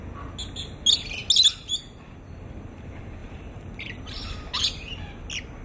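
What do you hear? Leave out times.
Rainbow lorikeets giving short, shrill screeches here and there.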